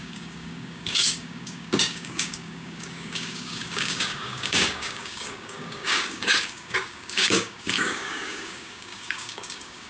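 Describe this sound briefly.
Fixed-blade knife cutting up a raw chicken on a plastic cutting board: wet squishing of skin and meat with scattered knocks and clicks of the blade on the board.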